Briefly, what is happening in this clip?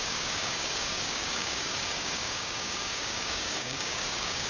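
Loud, steady static hiss like white noise, with brief slight dips now and then and a faint thin whistle underneath: garbled noise from a corrupted end of the recording.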